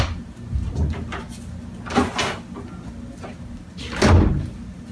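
A wooden door with a metal handle being swung shut, closing with a loud knock about four seconds in, after a few softer knocks and scuffs.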